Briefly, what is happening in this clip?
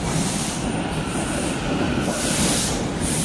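SEPTA Silverliner electric trains moving through an underground station: a steady rumble of wheels on rail.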